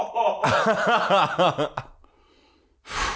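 Men laughing into close microphones: a run of quick, evenly repeated laughter pulses lasting about two seconds, then a short, loud breath near the end.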